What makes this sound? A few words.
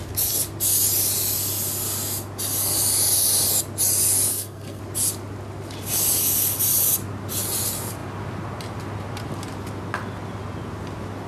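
spray can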